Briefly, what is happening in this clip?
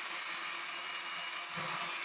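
Flat die pellet mill running as it presses wood pellets.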